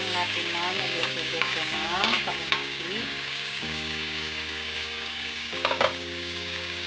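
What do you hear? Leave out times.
Sliced ginger, onion and tomato sautéing in hot oil in a wok: a steady sizzle, with a spatula stirring and scraping against the pan and a few sharper knocks of it on the metal late on.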